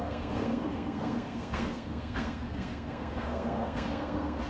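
Passenger coach rolling slowly out of the station: a steady low rumble of wheels on the track with a few sharp clacks over rail joints.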